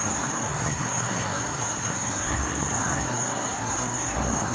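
A steady, high-pitched insect trill, typical of crickets, over a background hiss.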